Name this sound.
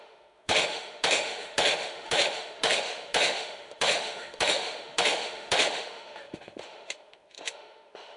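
pistol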